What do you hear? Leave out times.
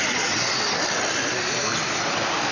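1/10-scale two-wheel-drive electric RC buggy with a modified-class brushless motor running on a dirt track: the motor whines up and down under a constant hiss of tyres on dirt.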